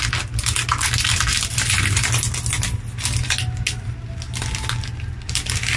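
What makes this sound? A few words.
plastic wrapper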